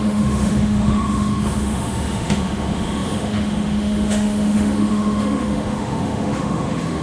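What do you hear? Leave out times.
Running noise inside a double-deck Intercity 2 coach on the move: a steady rumble of the wheels on the rails with a constant hum, and a few sharp clicks scattered through it.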